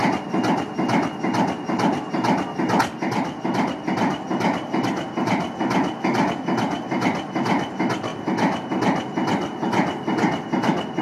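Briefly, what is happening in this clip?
Class 20 diesel locomotive's English Electric 8SVT V8 engine idling just after a cold start, its exhaust heavy with smoke.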